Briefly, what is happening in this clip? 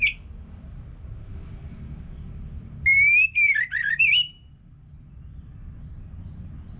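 Orange-headed thrush (anis merah) singing.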